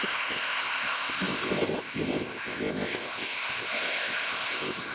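Steam locomotive standing under steam beside the listener, giving a loud, steady hiss and rumble with an uneven, fluctuating low rumble underneath.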